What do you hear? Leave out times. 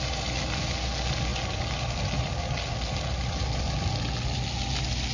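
Fountain water jets splashing onto paving: a steady, even hiss of falling spray.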